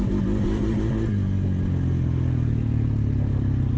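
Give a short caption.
ATV engine under way with the throttle worked, its pitch rising and falling with revs.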